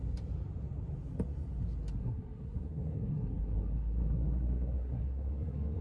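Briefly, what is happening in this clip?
Car's engine and tyre noise heard from inside the cabin while driving: a low steady rumble.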